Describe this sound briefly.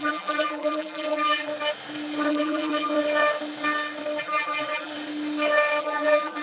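CNC router spindle whining at a steady pitch while its bit carves a wooden panel; a rougher cutting noise swells and fades in short patches as the tool moves through the wood.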